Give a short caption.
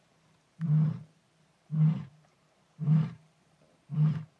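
Lion roaring.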